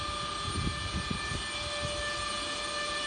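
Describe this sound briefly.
Class 185 electric locomotive starting a heavy freight train: a steady electric whine from its traction equipment, several tones held at constant pitch.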